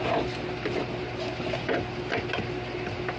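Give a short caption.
Irregular clicks and knocks of hand work on the washing machine's plastic tub base and gear case hub.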